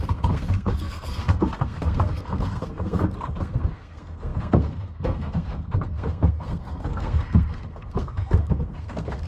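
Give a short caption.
Spinning reel being cranked during a fight with a hooked mahi, over a low, uneven rumble.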